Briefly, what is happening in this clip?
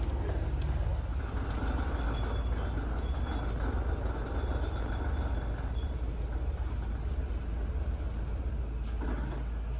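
Double-decker bus heard from inside on the upper deck, driving along: a steady deep engine and road rumble.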